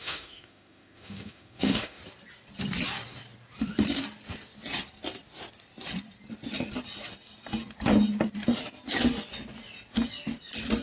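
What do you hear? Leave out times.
Hands mixing flour and oil into a crumbly dough in a stainless steel bowl.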